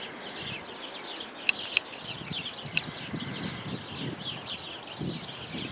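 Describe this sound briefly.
Many small birds chirping without a break.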